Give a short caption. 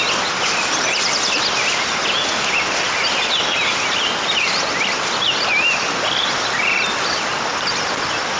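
Outdoor nature ambience: the steady rush of a river, with small birds chirping and trilling over it throughout.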